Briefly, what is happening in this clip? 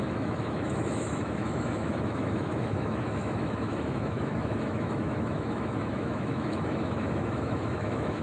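Steady road noise heard from inside a vehicle's cab while cruising at highway speed, a low, even rumble.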